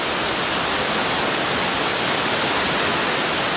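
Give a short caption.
Steady, even rushing noise like running water or surf, continuous and without breaks.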